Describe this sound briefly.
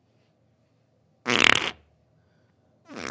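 A series of farts from an upset stomach.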